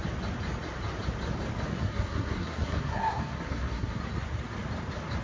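Tour boat's engine running steadily under way, a continuous low drone heard from inside the covered passenger deck.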